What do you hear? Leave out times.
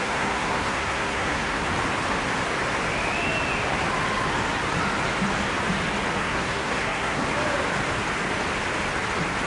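Long, steady applause from many people clapping, with a few faint voices mixed in.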